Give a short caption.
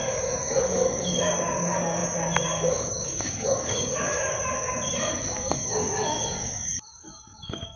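Night insects.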